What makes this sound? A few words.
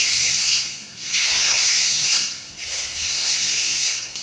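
spray can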